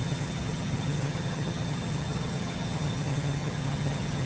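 Steady low drone of running industrial machinery, with a faint steady high whine above it. It gets a little louder just after the start.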